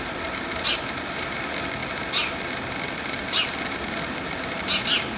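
A small animal's short, high call that drops in pitch, repeated about every second and a half, with two in quick succession near the end, over a steady background hiss.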